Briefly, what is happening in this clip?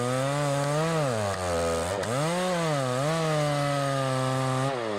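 Two-stroke chainsaw with a long bar sawing through a large tree trunk as part of felling it. Its engine pitch rises and falls again and again as the chain bites into the wood and frees up.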